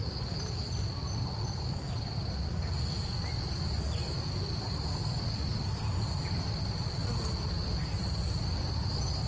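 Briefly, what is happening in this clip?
Insects trilling in a steady high-pitched drone, with short runs of faster pulsing higher up, over a low rumble.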